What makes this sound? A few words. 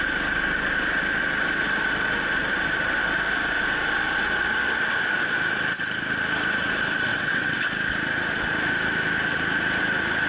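go-kart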